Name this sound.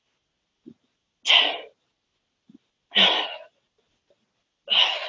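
breathing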